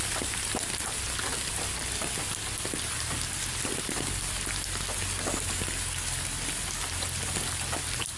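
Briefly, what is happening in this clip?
Steady rain falling, an even hiss with scattered single drops tapping close by.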